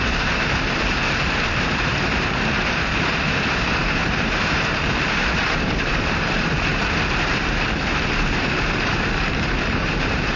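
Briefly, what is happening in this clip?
Heavy thunderstorm rain and wind pelting a moving car's windshield and body, heard from inside the cabin, mixed with tyre noise on the wet road as a loud, steady rush.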